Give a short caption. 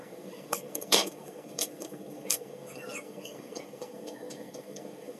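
Soft rustles and a few sharp clicks of hands handling a chiffon headscarf and its pin close to the microphone.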